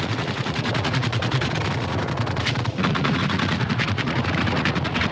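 Battle sound of rapid, sustained weapons fire: a dense stream of sharp cracks, many per second, over a steady low rumble. The rumble grows heavier about two and a half seconds in.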